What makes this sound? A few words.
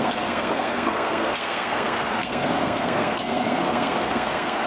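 forging hammer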